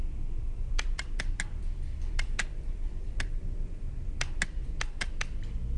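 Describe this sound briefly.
Electrical relays of the Blinkenlights light installation clicking as they switch the lamps on and off: sharp clicks in quick runs of several, at irregular intervals, over a steady low rumble.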